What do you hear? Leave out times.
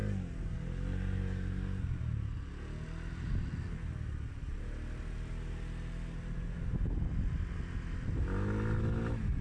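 Scooter engine running while riding, its pitch climbing several times as it accelerates, over a heavy rush of wind on the microphone.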